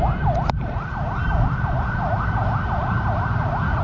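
An emergency vehicle's siren yelping, its pitch sweeping down and up about three to four times a second without a break. A sharp crack of bat on ball comes a little under a second in.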